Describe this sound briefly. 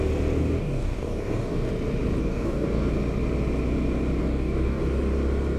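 Motorcycle engine running under way, heard from the riding bike.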